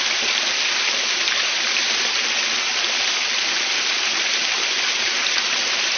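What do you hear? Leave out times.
Waterfall pouring into a pool: a steady, bright rush of falling water with little low rumble, unchanging throughout.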